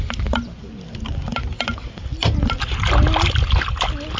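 Several separate sharp taps and knocks, about five of them, spread irregularly. The loudest comes about two seconds in.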